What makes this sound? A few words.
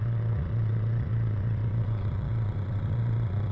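engine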